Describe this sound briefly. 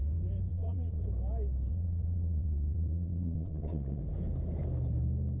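LS1 V8 engine of a Nissan Patrol GQ running steadily at low revs as the truck crawls over rocks, with scattered knocks and clunks from the vehicle bumping over the rock.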